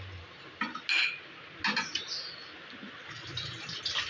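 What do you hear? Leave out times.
Stainless steel plate clinking and knocking against the metal grill rack inside a microwave oven as it is slid into place: a run of sharp, irregular clinks.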